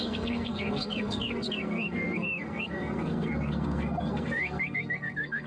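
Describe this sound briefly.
Chinese hwamei singing: a string of repeated whistled notes.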